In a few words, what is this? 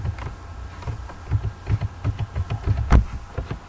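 computer keyboard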